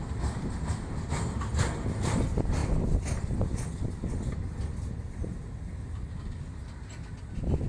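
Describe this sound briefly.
Freight train of steel-coil wagons rolling past along the platform: a steady heavy rumble with repeated wheel clicks over the rail joints. Strong wind buffets the microphone.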